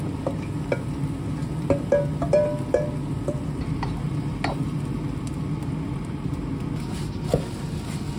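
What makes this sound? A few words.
frying food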